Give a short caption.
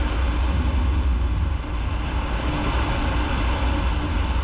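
Motorcycle riding along a city street, heard from a camera mounted on the bike.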